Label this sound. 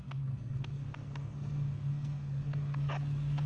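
SUV engine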